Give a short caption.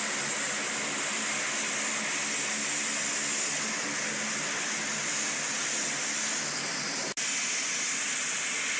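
Four turboprop engines of a US Air Force C-130 Hercules running loud as it taxis past at close range.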